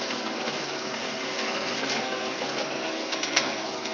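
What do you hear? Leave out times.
Konica Minolta magicolor 3730DN colour laser printer running an A4 print job.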